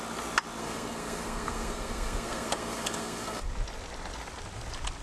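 A steady hum from a running air-conditioning unit, with a sharp plastic click about half a second in as the hose is set into the hose reel cart's holder. A little over halfway through, the sound cuts to a low rumble of the cart's wheels rolling over concrete.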